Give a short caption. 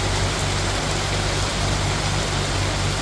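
Steady rain falling, an even hiss that does not change, over a steady low rumble.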